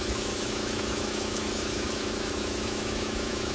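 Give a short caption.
Sliced mushrooms sizzling steadily in a nonstick frying pan, over a steady hum.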